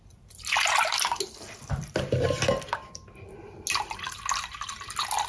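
Water poured from a plastic jug into a glass bowl, a steady stream starting about three and a half seconds in, after a few short noises and a sharp knock. The water is being weighed out on a kitchen scale.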